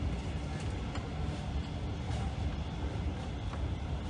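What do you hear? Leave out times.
Steady low rumble of a passenger train running at speed, heard from inside the carriage: wheels on the rails and the car's running noise.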